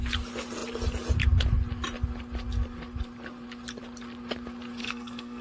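Mealtime table sounds: scattered light clicks of chopsticks and spoons against plates and steel bowls, with some chewing, over a steady low hum.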